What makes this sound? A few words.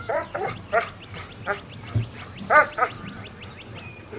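dog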